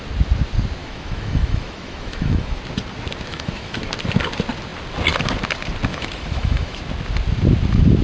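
A horse's hoofbeats on a soft arena surface as it canters past: irregular dull thuds, loudest about seven and a half seconds in, with a scatter of light sharp clicks midway.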